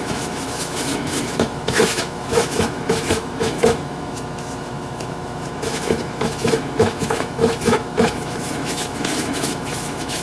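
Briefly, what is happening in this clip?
Metal bench scraper cutting through bread dough and knocking on a wooden board, with scattered light clicks and scrapes.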